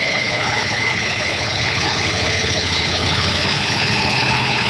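Children's battery-powered ride-on motorcycle driving along: its small electric motor running steadily, with its plastic wheels rumbling over the tiles.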